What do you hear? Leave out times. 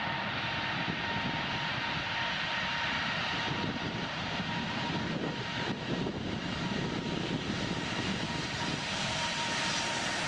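Airbus A380's four turbofan engines spooling up to takeoff thrust.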